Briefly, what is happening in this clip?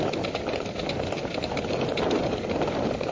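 Hoofbeats of several horses moving along a dirt trail, heard from the saddle, under a steady rush of wind on the microphone.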